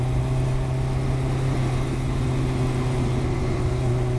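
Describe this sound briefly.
Kawasaki superbike's engine and exhaust running steadily while cruising at city speed.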